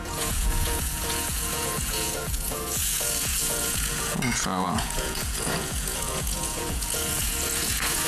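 Skin-on salmon fillet sizzling in hot oil in a frying pan as it sears skin side down, the hiss growing a little fuller about two and a half seconds in. A short voice-like sound cuts in near the middle.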